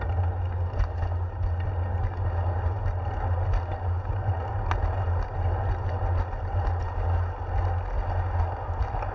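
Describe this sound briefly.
Steady, loud low rumble of wind and ride vibration on a handlebar-mounted GoPro Hero 4 while a bicycle rolls along a concrete path, with tyre noise and small faint clicks over the bumps.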